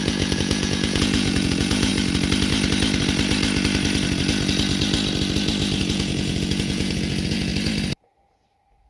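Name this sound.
chainsaw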